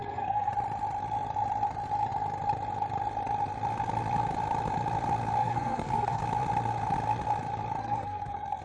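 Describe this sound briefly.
Propane-fired Reil burner running on test fire.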